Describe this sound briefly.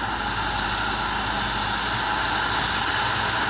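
Twin-turbine MD 902 Explorer air ambulance helicopter running up on the ground.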